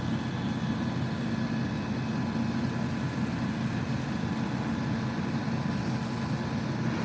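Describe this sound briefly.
Fire apparatus diesel engines running steadily at a fire scene, a continuous low hum from engines driving the pumps and aerial ladders.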